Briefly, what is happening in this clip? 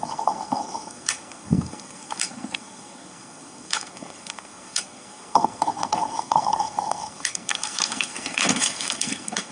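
Soldering iron tip working on a copper board of SMD LEDs coated in rosin flux: scattered sharp clicks as it taps against the terminals, with a few short spells of faint crackling.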